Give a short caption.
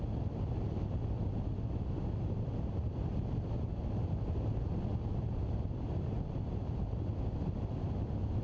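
Ikarus C42 ultralight in flight, heard from a camera outside on the wing: steady airflow rushing over the microphone with the low, even drone of the engine and propeller underneath.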